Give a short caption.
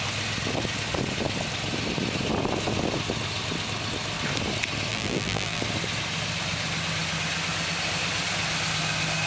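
Chevrolet V8 engine of a custom 1954 Chevy half-ton pickup idling steadily, with a few brief knocks and rustles in the first part.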